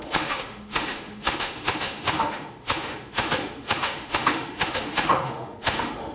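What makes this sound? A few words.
airsoft rifle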